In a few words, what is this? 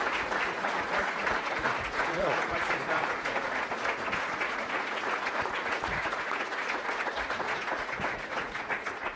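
applause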